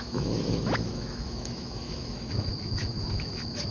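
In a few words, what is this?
cat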